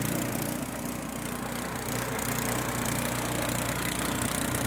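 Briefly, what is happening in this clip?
Branco 5.5 HP single-cylinder four-stroke gasoline engine running steadily, driving a sugarcane juice mill through a belt.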